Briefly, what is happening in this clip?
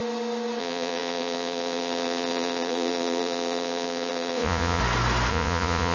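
Outdoor central air-conditioning condenser unit running while being charged with R22 refrigerant: a steady hum from the compressor and condenser fan.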